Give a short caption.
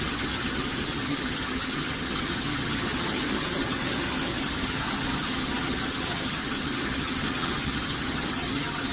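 Steady hiss over a low steady hum, with no bird calls standing out.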